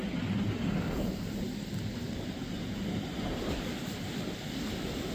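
Quad outboard motors of a center-console fishing boat running at speed past, a low steady drone that eases off about a second in, leaving wind rumble on the microphone.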